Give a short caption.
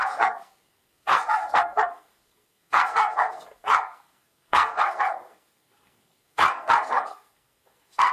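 Chihuahuas barking: a long-haired chihuahua yaps in quick runs of high barks.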